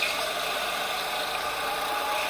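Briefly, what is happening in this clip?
Racing kart at speed, heard from a camera mounted on the kart: a motor whine that rises and falls as the kart brakes and accelerates through corners, with rattling from the chassis. A few sharp knocks.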